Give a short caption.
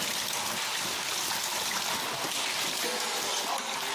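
Live freshwater eels tipped from a scoop net into a stainless-steel bin, writhing and slithering over each other in water. It is a dense, continuous wet patter full of small sharp clicks, like rain on a surface.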